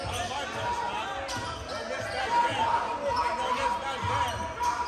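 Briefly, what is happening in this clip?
Basketball being dribbled on a hardwood gym floor, mixed with spectators' voices and shouts that echo through the large hall.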